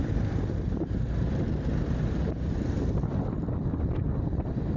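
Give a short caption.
Steady rumble of wind buffeting the microphone, mixed with vehicle engine and road noise.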